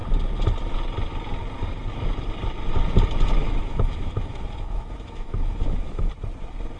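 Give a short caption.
Dirt bike engine running while the bike is ridden, its pitch rising and falling with the throttle over a heavy low rumble.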